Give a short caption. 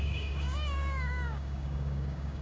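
Stray tabby kittens meowing, begging for food.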